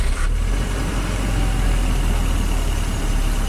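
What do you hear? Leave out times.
1984 Volvo 245's red-block four-cylinder engine making a cold start at minus ten.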